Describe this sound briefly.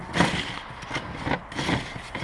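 Bee smoker being loaded and lit: scattered clicks and knocks of handling the can and lighter over a steady low rumble.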